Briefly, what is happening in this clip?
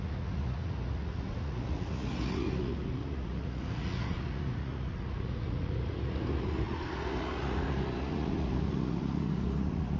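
Motorcycle engine running steadily while riding along a road, with road and wind noise. A few other vehicles pass.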